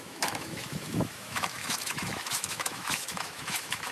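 Wet, soapy cotton clothes rubbed and squeezed by hand in a plastic washbasin, making irregular squelching and slapping strokes, the loudest about a second in.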